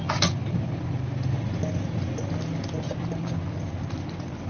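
A perforated steel spoon stirring ground tomato into oily, frying masala in a pan: faint scattered ticks and small pops over a steady low hum, with a brief stroke about half a second in.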